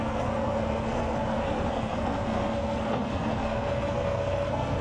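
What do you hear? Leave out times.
A train running on rails: a loud, steady rumble with a constant held tone.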